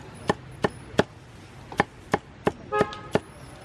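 Meat cleaver chopping roast pork on a chopping block: about ten sharp, evenly spaced strikes, roughly three a second, with a short pause in the middle. One strike about two and a half seconds in rings briefly.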